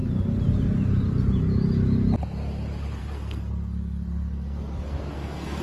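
A loud low rumble cuts off abruptly about two seconds in. It gives way to small waves washing onto a sandy shore over wind noise on the microphone, with a wave breaking and washing up near the end.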